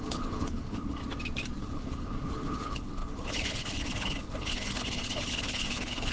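A hand file scraping along the steel knife blade held in a vise, in long strokes beginning about three and a half seconds in, after a few light clicks: the back of the blade being dressed level.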